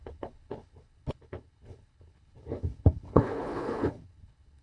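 Hand embroidery with metallic sqalli thread on fabric stretched in a hoop: small ticks of the needle piercing the taut cloth, a sharper tap about three seconds in, then a rasp of less than a second as the thread is drawn through.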